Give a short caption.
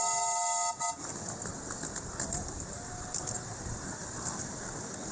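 Miniature steam locomotive's whistle blown at a whistle board.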